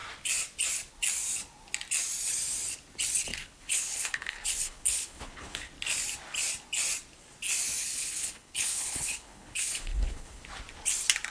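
Aerosol spray paint can hissing in a series of short bursts and a few longer passes. A low thump about nine and a half seconds in.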